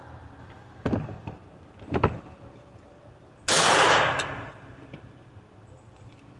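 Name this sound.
gunshot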